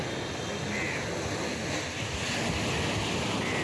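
Steady noise of surf breaking on the shore, with wind buffeting the microphone.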